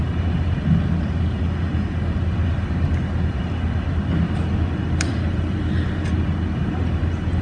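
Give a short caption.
Room tone of a large hall.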